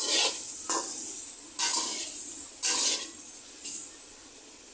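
Spatula scraping and turning soya chunks frying in oil in an aluminium kadai, about five strokes roughly a second apart over a hissing sizzle. The sizzle dies down near the end.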